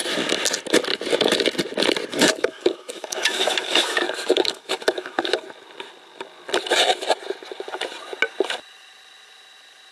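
Rustling, crackling and scraping right against a small camera's microphone, thick with sharp clicks. It stops suddenly about eight and a half seconds in, leaving only faint hiss.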